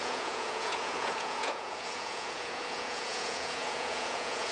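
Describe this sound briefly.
Hydraulic crawler excavators working mud.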